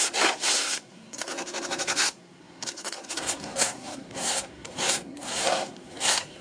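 Coarse sandpaper rubbed by hand in quick back-and-forth strokes along the edge of a chalk-painted wooden side table, wearing through the paint to distress it and bring out the wood underneath. The strokes come in runs of a few a second, with two short pauses.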